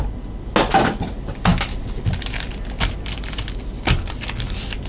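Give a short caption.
Hands tearing open a cardboard blaster box of Donruss Optic basketball cards and ripping into its foil trading-card packs.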